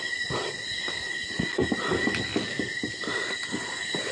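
Footsteps and rustling of someone walking, a few soft knocks among them, over a steady high-pitched drone of night insects.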